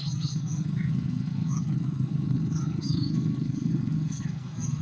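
Rural pond-side ambience: a steady low rumble, a thin continuous high insect whine, and scattered short bird chirps.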